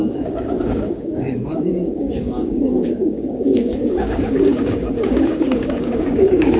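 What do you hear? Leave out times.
A flock of Shirazi fancy pigeons cooing, many low coos overlapping into a continuous chorus.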